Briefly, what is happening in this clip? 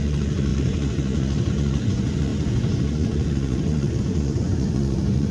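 Several race motorcycles, Ducati sport bikes among them, idling together on the starting grid: a steady, loud engine rumble.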